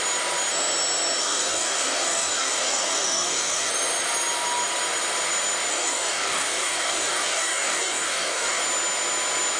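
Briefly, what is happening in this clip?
Homemade turbocharger-based turbojet engine running loudly on LPG and kerosene, a steady rush with a high turbine whine.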